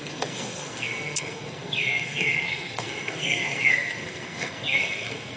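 A bird calling repeatedly in the forest: about eight short high calls, each sliding down and ending on a briefly held note, a fraction of a second to a second apart. Two sharp clicks come about one and a half seconds in and again near the middle.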